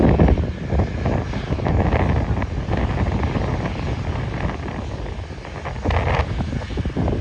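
Jet airliner departing at takeoff power: a loud, steady engine rumble with a fine crackle.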